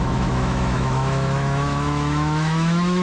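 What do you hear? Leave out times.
Onboard sound of a carbureted Chevrolet Caravan four-cylinder race engine at racing speed.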